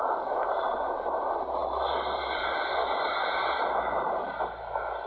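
Steady rushing noise of a Boeing 787's jet engines as the airliner rolls along the ground, with a fainter higher whine that swells in the middle and fades again.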